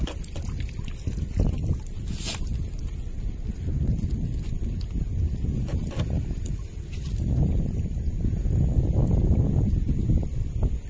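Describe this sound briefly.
Wet gill net being hauled by hand over a small boat's side, under a steady low rumble. A few sharp knocks come through, along with short snatches of voices.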